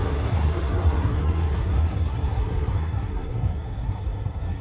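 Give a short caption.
Boeing 737 jet engines spooling up to take-off thrust.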